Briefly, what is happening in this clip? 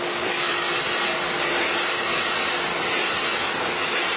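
Steady loud machinery noise with a strong hiss over a faint steady hum: a dry offset cup and pail printing machine and its plant running continuously.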